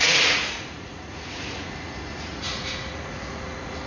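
A brief, loud whoosh of noise about a quarter second in, followed by a steady low background with a faint steady tone.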